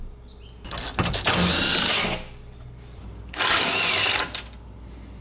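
Cordless impact driver with a 5/16 Allen bit spinning out undercar skid-plate bolts, in two bursts: about a second and a half starting half a second in, then about a second near the middle.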